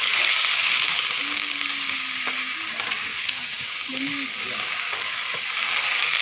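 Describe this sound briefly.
Ensabi (Iban mustard greens) stir-frying in hot oil in a wok: a steady sizzle that swells as the greens are turned with a wooden spatula.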